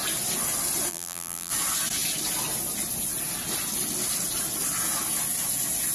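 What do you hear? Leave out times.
Steady water running from a handheld shower sprayer, rinsing a wet dog and splashing into a bathtub.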